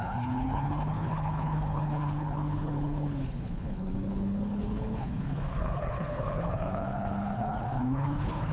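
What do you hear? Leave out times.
Toyota JZX100 Mark II's turbocharged straight-six revving up and dropping back again and again through a drift lap, with the tyres squealing and skidding on rubber that is wearing out.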